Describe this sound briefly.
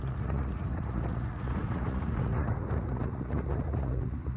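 Motorcycle engine running while riding, with wind rushing over the microphone.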